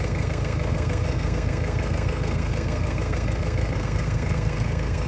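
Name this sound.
backhoe loader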